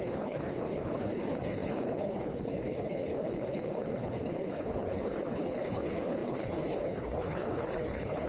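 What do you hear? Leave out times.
Wind rushing over a camera microphone as a tandem paraglider flies. It is a steady, dense low rumble with no tone in it.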